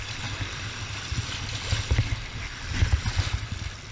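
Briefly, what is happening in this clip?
Wind buffeting the microphone in uneven low thumps, over small waves lapping and splashing against shoreline rocks.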